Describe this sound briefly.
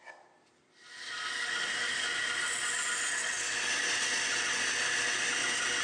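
Two faint chisel strokes on walnut.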